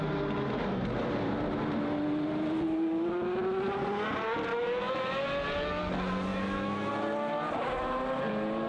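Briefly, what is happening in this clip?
Lola-Aston Martin B09/60 LMP1 car's 6-litre naturally aspirated V12 howling under acceleration: the revs climb and fall back several times as it shifts gears.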